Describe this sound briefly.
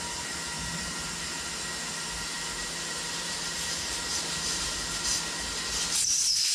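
Air hissing out of a car tyre through its open valve stem as the tyre is deflated.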